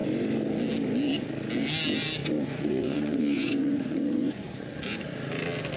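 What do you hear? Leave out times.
Dirt bike engine revving up and down as it is ridden, its pitch rising and falling again and again.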